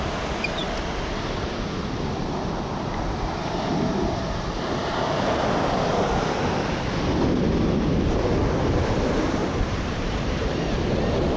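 Ocean surf washing onto the beach, with wind rumbling on the microphone; a wave swells louder about eight seconds in.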